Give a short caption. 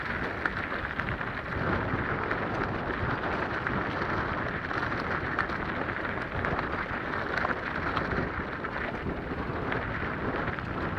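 Mountain bike riding over loose, stony singletrack, heard from an onboard camera: a steady noisy rush of tyres rolling and crunching on gravel, with scattered rattles and knocks from the bike and camera mount.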